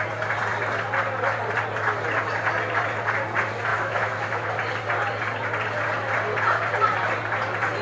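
Audience applauding steadily in an auditorium, a dense patter of many hands clapping at once.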